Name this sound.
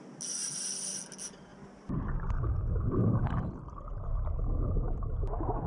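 fishing reel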